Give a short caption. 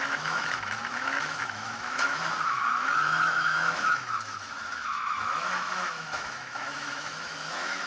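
Lada 2101 rally car heard from inside the cabin: the engine revs rise and fall repeatedly through gear changes while the tyres squeal in a slide.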